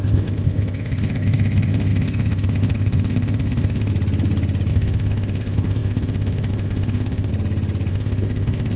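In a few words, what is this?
boat engine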